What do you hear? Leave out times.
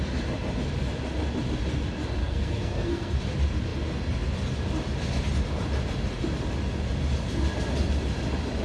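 Freight cars of a coal train rolling steadily past a grade crossing: a continuous rumble with wheels clacking over the rail joints.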